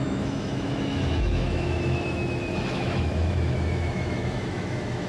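Lockheed L-188 Electra's four Allison turboprop engines at takeoff power on the takeoff run. A steady engine drone with a high whine that falls slowly in pitch as the aircraft passes.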